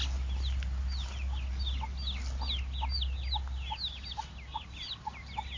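Aseel chicks peeping: a steady stream of short, high, falling chirps, about four a second.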